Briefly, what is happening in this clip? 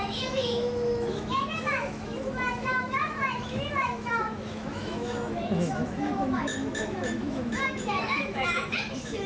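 Many young children's voices talking at once, high-pitched and overlapping.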